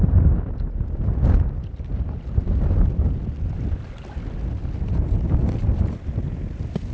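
Gusty wind buffeting the microphone: a low, rumbling rush that rises and falls with each gust.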